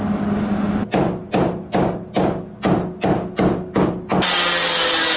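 A hand hammer striking the steel of a car's A-pillar about nine times, two or three blows a second, knocking the welded seam flat. About four and a half seconds in, a power grinder starts running steadily, smoothing the seam flush.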